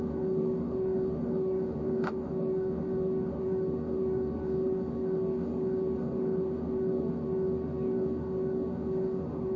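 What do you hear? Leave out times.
Cabin noise of an Airbus A321neo taxiing, its Pratt & Whitney PW1100G geared turbofan engines at taxi power giving a steady hum with one strong, constant tone over an even rush.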